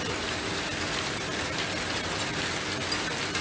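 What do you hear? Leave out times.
Hailstorm with heavy rain: a dense steady hiss of rain with many small sharp ticks from hailstones striking the paving. A faint steady low hum runs underneath.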